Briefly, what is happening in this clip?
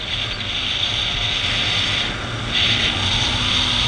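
Motorcycle engine heard from an onboard camera while riding at speed, with a steady rush of wind over the microphone.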